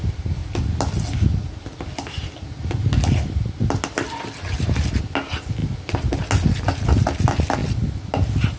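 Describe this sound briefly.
A metal spoon clinking and scraping against a stainless steel bowl in irregular strokes while folding whipped cream into a chocolate mixture, over a dull low rumble.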